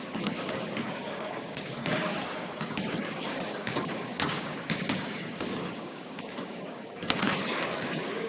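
A basketball bouncing on a gym floor during play, with scattered thuds and a few short high squeaks from sneakers. The gym hall echoes, and the loudest thud comes about seven and a half seconds in.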